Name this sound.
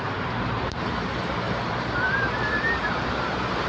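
traffic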